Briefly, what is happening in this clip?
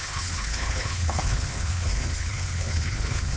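Marinated chicken sizzling on a hot charcoal barrel grill as it is basted and turned. Occasional sharp clicks of tongs against the grate sound over a steady hiss, with a low rumble underneath.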